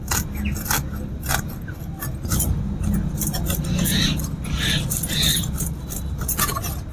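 A small snakehead (garai) fish being scraped and cleaned against the iron blade of a boti: a quick, irregular series of rasping scrapes and clicks, busier in the second half.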